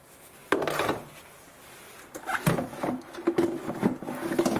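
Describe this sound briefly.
Plastic airbox knocking, creaking and scraping as it is pulled and twisted free of its mounts.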